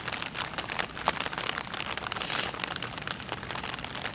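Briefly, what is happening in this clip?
Steady rain falling: an even hiss of many small drop hits.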